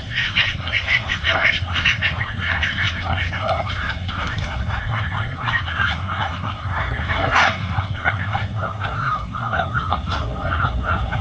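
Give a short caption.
A flock of domestic Muscovy ducks foraging together, a busy run of many short, quick sounds from the birds.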